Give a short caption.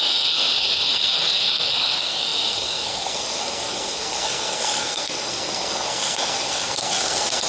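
Two live-steam G scale locomotives hissing steam as they haul a goods train.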